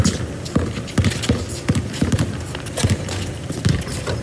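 Basketball bouncing on an outdoor hard court, mixed with players' sneaker footsteps: about a dozen uneven thuds.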